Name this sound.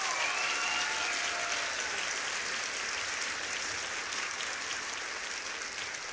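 crowd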